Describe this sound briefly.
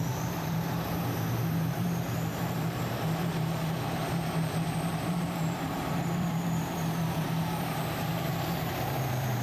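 A column of tanks and armoured military vehicles driving past: heavy engines running steadily with a deep hum, and a high, thin whine that wanders up and down in pitch.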